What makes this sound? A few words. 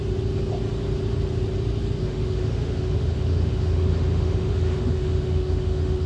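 rumble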